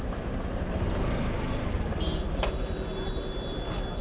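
Road traffic at a busy city junction: vehicle engines running with a dense, steady rumble. A sharp click comes a little past halfway, and a steady high tone is held for about two seconds in the second half.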